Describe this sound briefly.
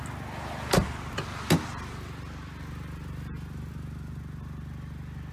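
1999 Nissan Altima's four-cylinder engine idling steadily, with an exhaust leak that the owner points out.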